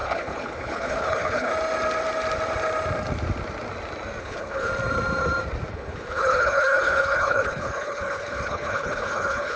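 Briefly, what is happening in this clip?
SYL-08 V3 electric off-road skateboard under way: its electric motors whine in a steady high tone over a low rumble from the tyres.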